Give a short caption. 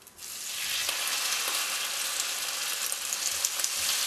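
A few light clicks and taps from handling the bowl, plate and bread.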